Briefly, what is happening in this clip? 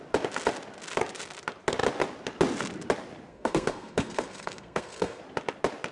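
Fireworks display.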